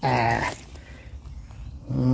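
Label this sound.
human voice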